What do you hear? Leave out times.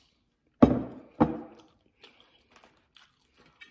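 Close-miked eating sounds.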